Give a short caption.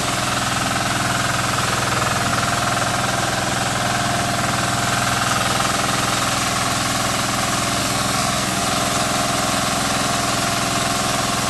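Small stationary engine running steadily, belt-driving a rice milling machine as rice is fed through it.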